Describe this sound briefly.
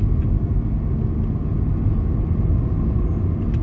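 BMW Z4 coupe's straight-six engine driving along a country road, with heavy tyre and road rumble.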